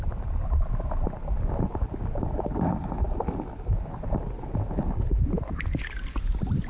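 River water sloshing and bubbling around a camera held just under the surface: a muffled, steady low rumble with many scattered clicks and crackles.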